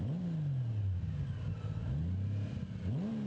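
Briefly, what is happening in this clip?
Honda GL1800 Gold Wing's flat-six engine breathing through AlleyKat aftermarket exhausts, revved in a series of quick blips.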